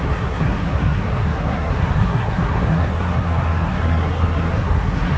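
Steady low rumble of distant motor traffic, unchanging throughout, with a couple of faint high peeps about four and a half seconds in.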